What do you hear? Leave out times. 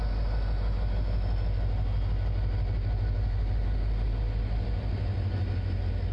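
Diesel-electric locomotive engine of a Pakistan Railways HGMU-30 running steadily close by, a deep pulsing rumble.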